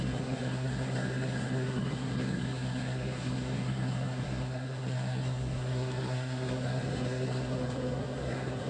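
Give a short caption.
Kubota DC-70 combine harvester's diesel engine running steadily with a constant low hum as the crawler-tracked machine is driven along.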